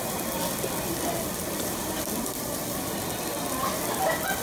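Meat sizzling and crackling on a barbecue grill.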